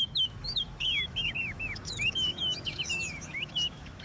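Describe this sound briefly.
Orange-headed thrushes singing over one another in a dense, almost unbroken stream of quick, varied whistled phrases, with only brief pauses.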